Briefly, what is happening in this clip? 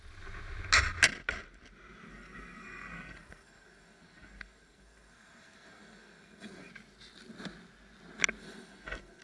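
Sound muffled through a GoPro's waterproof housing: wind and low rumble at the shoreline with knocks and scrapes from handling.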